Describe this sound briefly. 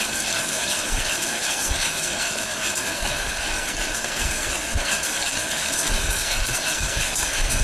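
Heat gun blowing hot air steadily into a metal bowl of roasting coffee beans, with the beans rattling and scraping against the bowl as a spoon stirs them continuously.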